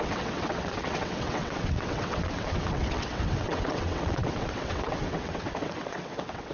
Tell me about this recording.
stafsäter recordings. recorded july, 2008.